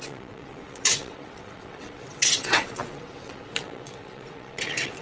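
A handful of separate clicks and light knocks, the loudest about two and a half seconds in, as a stabilizer's circuit board is handled and lifted out of its sheet-metal cabinet.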